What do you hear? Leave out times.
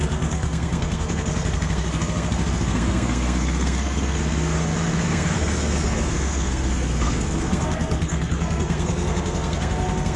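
Ursus C-330M tractor's two-cylinder diesel engine running steadily, its pitch shifting slightly a few times.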